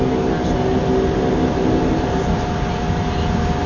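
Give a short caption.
Turboprop engines and propellers of a Bombardier Dash 8 Q400 running, a loud steady drone with propeller hum heard from a window seat in the cabin.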